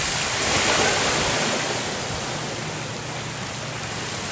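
Wind and small waves on open water: a steady rushing hiss that swells briefly about a second in.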